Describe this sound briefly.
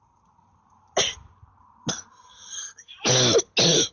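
A person coughing in a series of short, harsh bursts with pauses between.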